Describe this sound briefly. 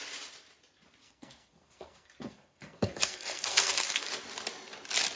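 Paper crinkling and rustling, with a few knocks, as a cake on a plate lined with paper strips is handled on the counter.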